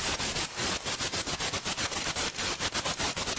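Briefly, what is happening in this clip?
Wood lathe turning a wooden lure blank while a hand-held turning tool cuts into it: a steady scraping hiss with a rapid flutter.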